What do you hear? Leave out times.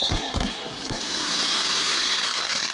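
Fireworks going off: many sharp bangs and crackles in quick succession.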